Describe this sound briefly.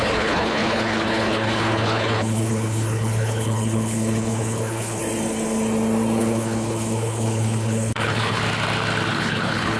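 Toro 6000 Series zero-turn mower running steadily at mowing speed, cutting tall field grass. The steady engine drone changes tone abruptly a few times.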